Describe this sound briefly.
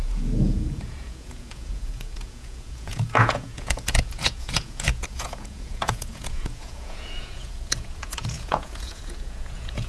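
A small metal tool scraping and picking at the hardened crust of dirt and rust on an antique meat grinder. It makes irregular scratches and clicks, with a few louder knocks as clumps break away.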